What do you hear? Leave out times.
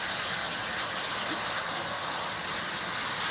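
A pair of LMS Stanier Class 5 'Black Five' 4-6-0 steam locomotives approaching under steam.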